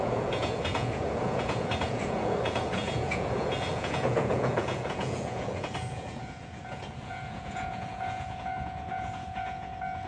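Loaded Koki container flatcars of a freight train rolling past with a loud clickety-clack of wheels over rail joints, fading about two-thirds through as the last wagons pass. A steady pulsing warning tone then rings and cuts off suddenly near the end.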